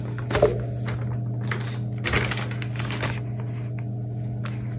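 Soft, faint rustling of a plush fleece throw blanket being handled and unfolded, a few short rustles in the first few seconds, over a steady low hum.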